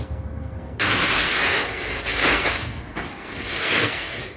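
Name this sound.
plastic wrapping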